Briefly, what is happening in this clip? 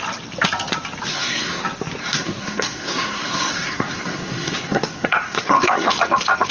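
Stone grinding roller knocking and rocking on a flat stone grinding slab (shil-nora) as fresh ginger is crushed into paste.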